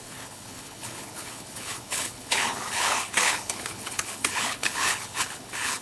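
Soft, irregular rubbing and scraping of floury fingers pressing shortcrust pastry into the side of a baking tin, busier and louder from about two seconds in.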